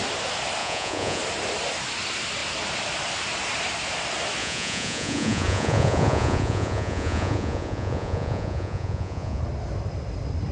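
Twin jet engines of an F/A-18 Super Hornet-family fighter running at full power on a carrier catapult. About five and a half seconds in comes a louder, deeper roar as the jet is launched, fading slowly as it climbs away.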